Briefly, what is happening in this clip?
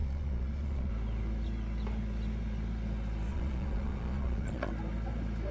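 Heavy diesel engines of a backhoe loader and tractors running steadily.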